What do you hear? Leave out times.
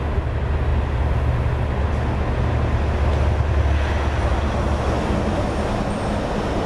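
Diesel engine of a 1991 Iveco truck running with a steady low drone; the engine has sat unstarted for five years on ten-year-old fuel.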